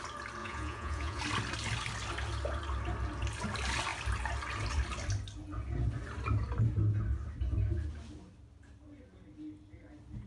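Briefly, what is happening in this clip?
Bathroom tap running into a sink, with irregular splashes as water is scooped up and rinsed off the face.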